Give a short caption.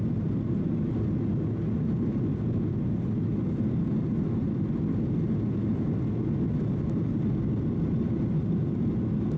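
Steady cabin rumble of a Boeing 737-800 airliner's engines and air noise, heard from inside the cabin, loud and even throughout.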